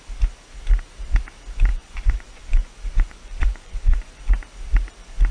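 Brisk walking footsteps picked up through a body-worn camera: an even run of dull thumps, a little over two a second, each with a light sharp click.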